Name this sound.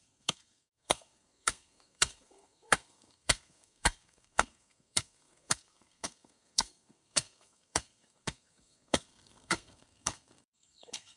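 chopping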